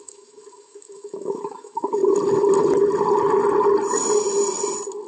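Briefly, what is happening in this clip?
Scuba diver breathing through a regulator underwater.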